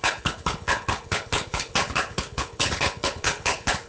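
A deck of tarot cards being shuffled by hand: a quick, even clicking of about seven strokes a second, which stops just after the end.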